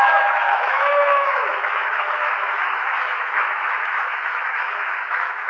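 Recorded applause, a crowd clapping in a dense, even patter, slowly getting quieter.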